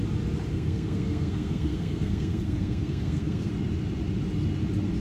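Cabin noise in a Boeing 777-300ER on final approach, heard from a window seat beside the wing: a steady low rumble of the GE90-115B engines and rushing airflow.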